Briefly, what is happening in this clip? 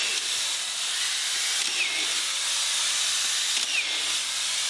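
Corded stand-up auto-feed collated screwdriver running, its motor whining steadily.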